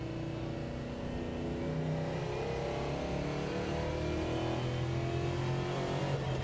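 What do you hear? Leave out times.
Car engine running and revving.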